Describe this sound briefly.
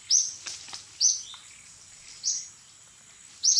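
A bird chirping.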